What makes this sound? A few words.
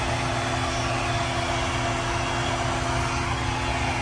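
hair dryer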